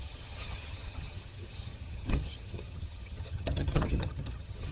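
The plastic hull of a Cobra Tandem sit-on-top kayak scrapes and knocks against boulders as it is hauled up over rocks. There is a sharp knock about two seconds in and a quick cluster of knocks near four seconds, over a steady low rumble.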